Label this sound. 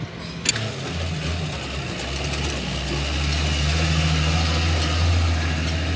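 engine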